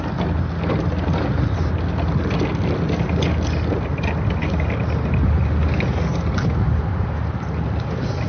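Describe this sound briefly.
Steady low outdoor rumble, fluctuating in level, with a few faint clicks.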